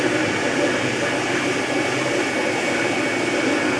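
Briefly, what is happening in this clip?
MakerBot Replicator 2 3D printer running: its stepper motors buzz and whine as the extruder head traces the layer, over a steady fan hum.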